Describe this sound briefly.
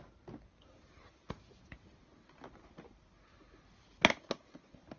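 Handling noise.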